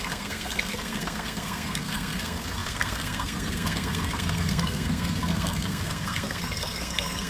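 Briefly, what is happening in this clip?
Small garden waterfall, a thin stream of water trickling and splashing steadily into a pond.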